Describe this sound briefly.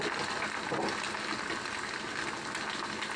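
Eggs frying in oil in a skillet: a steady sizzle with scattered crackles and pops.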